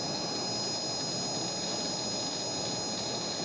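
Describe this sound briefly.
Dasom A-60L CNC engraving machine's high-speed spindle running steadily while a micro end mill cuts a metal mould plate under liquid coolant. It is a steady high whine with several held tones over an even cutting hiss, unchanging throughout.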